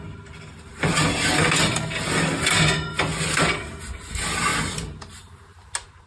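Metal baking tray sliding onto a wire oven rack: scraping with a few sharp metal clanks, fading to a faint rustle and a last click near the end.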